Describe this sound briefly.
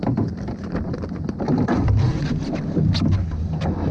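A small Woods Bee sailing dinghy gybing. Wind and water noise fill the background, with scattered knocks and clicks from the rigging and boom as the sail swings across.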